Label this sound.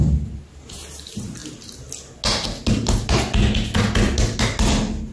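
hands on dough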